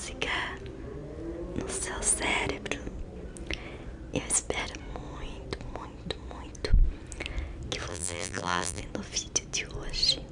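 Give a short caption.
A woman whispering close to a microphone.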